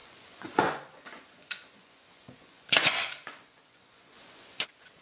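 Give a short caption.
Pneumatic brad nailer firing brads into thin wood strips.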